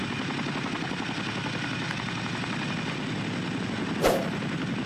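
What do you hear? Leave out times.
Boeing CH-47 Chinook tandem-rotor helicopters hovering while lifting sling loads: a steady, deep rotor and engine noise.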